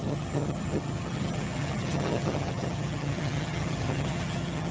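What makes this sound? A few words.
freight train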